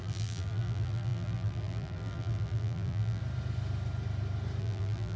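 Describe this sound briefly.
Diesel-electric locomotives at the head of a freight train passing close by, their engines running with a loud, steady low drone.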